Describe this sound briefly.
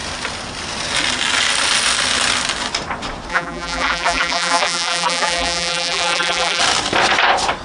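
Heat-transfer paper being peeled off a freshly pressed T-shirt.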